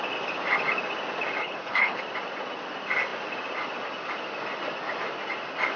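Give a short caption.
Road and engine noise of a car heard from inside the cabin while driving.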